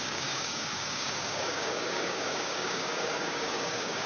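Steady hiss of water jetting from a fire hose and splashing onto a fire engine.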